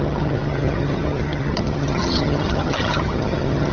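Double-bladed paddle strokes on a sit-on-top kayak, the blades dipping and splashing in calm water over a steady wash of water and wind noise, with a few short splashes in the second half.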